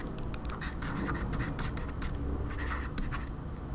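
Handwriting with a stylus on a tablet: quick, scratchy pen strokes as a word is written out, over a low steady hum.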